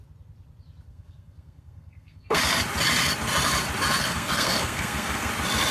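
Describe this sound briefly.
Chickens and a rooster call over a low steady hum, with a few sharp knocks of wood and bird chirps.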